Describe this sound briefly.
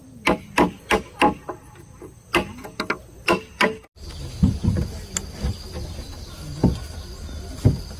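Sharp blows of a hand tool striking wood, in pairs and short runs of three or four, about a dozen in all.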